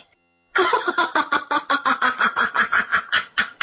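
A person laughing in a long run of quick "ha-ha" bursts, about six a second.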